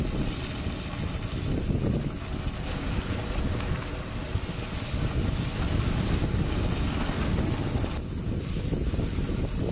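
Wind buffeting the microphone of a camera riding along on a mountain bike on a dirt road: a loud, steady rush that cuts off suddenly near the end.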